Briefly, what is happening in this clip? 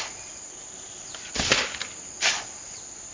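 Intermittent knocks and scrapes of block-laying: a steel trowel tapping and scraping concrete blocks set in mortar.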